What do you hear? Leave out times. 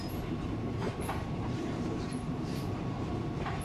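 Interior of a moving Taiwan Railway EMU500 electric multiple unit at speed: steady running noise of the wheels on the rails, with frequent irregular sharp clicks and a constant high tone.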